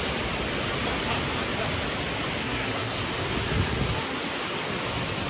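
Steady rushing noise of a waterfall, with a brief low bump about three and a half seconds in.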